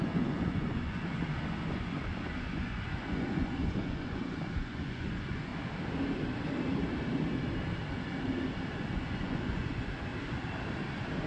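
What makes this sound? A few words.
freight train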